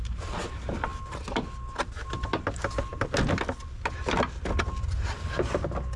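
Hard plastic engine-bay covers being handled and pressed back into place around a car battery: irregular clicks and knocks of plastic on plastic, the sharpest about halfway through and again near the end.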